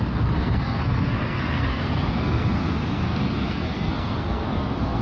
Soundscapes > Urban
cars driving past in rain